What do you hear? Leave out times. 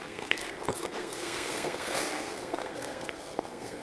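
Corgi licking crumbs off a plate.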